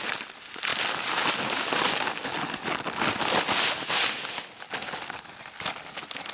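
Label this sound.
breaking glass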